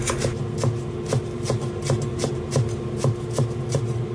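Chinese cleaver chopping spring onions on a wooden chopping board, an even run of knocks about three a second.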